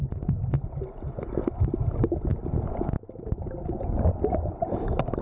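Muffled underwater rumble and gurgling of water moving around a submerged camera, with many short clicks and knocks from swimmers splashing nearby.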